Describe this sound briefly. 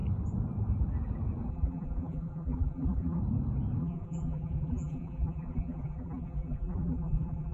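Steady low outdoor rumble, with faint high bird chirps a handful of times.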